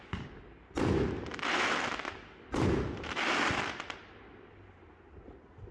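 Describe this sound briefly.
Fireworks display.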